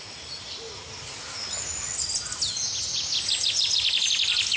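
Songbirds singing: scattered high whistled notes and glides, then a fast run of repeated down-slurred notes, about eight a second, that grows louder toward the end.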